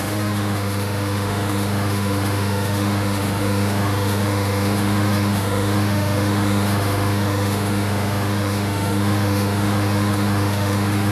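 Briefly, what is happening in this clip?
Troy-Bilt push mower's small single-cylinder engine starting after being primed with fuel.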